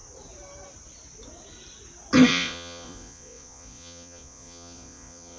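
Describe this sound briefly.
Steady high chirring of insects such as crickets.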